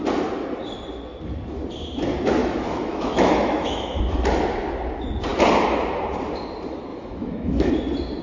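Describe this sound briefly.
A squash rally.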